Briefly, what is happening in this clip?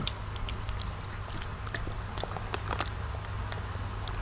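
Close-miked eating sounds from children eating fried chicken and rice by hand: scattered wet mouth clicks and smacks of chewing over a low steady hum.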